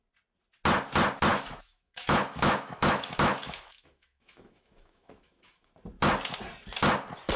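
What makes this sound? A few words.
gunshot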